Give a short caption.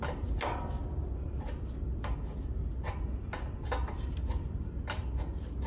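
Irregular metal clicks and knocks of a 14 mm wrench working a bolt while the truck's step is refitted, over a steady low rumble.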